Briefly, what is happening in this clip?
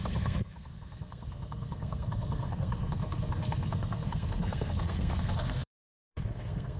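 Wind buffeting the microphone.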